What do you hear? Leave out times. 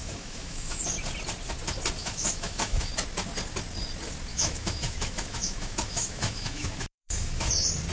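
Graphite pencil scratching on sketchbook paper in rapid hatching strokes, with a few short, faint high squeaks among them.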